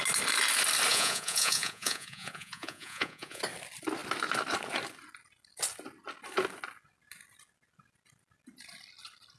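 Seawater poured from a plastic pail into a metal cooking pot: a loud splash for about two seconds, then an uneven trickle that dies away about five seconds in, followed by a couple of light knocks.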